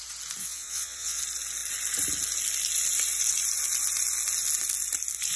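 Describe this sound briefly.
Chicken breasts sizzling steadily as they fry in olive oil in a ceramic nonstick frying pan, with a few soft knocks as a fork turns the pieces.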